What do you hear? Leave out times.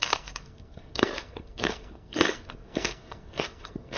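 A woman's exaggerated chomping and crunching mouth noises as she pretends to bite a dog's paw.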